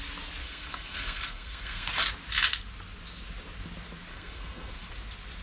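Steady hiss and rumble of heavy rain, with small birds giving short, high chirps several times, three in quick succession near the end. A few louder rushes of noise come in the middle.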